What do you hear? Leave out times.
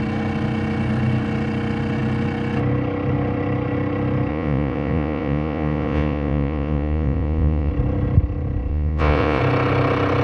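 Wilesco D16 live-steam model steam engine running at a steady speed: a fast, even chuffing and clatter from the cylinder and flywheel. Its tone shifts abruptly a few times, with a couple of sharp clicks.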